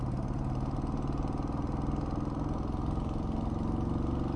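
Motorcycle engine running at a steady speed as the bike climbs a mountain road, its note holding even throughout.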